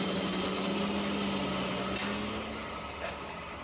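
A steady machine hum with a hiss that eases off after about two and a half seconds, with two sharp clicks, one about two seconds in and one near the end.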